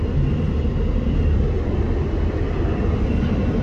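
Steady low rumble of road and engine noise heard inside the cabin of a moving car.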